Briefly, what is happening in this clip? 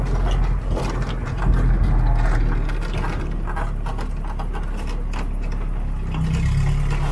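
Vehicle engine running steadily while driving, with road noise.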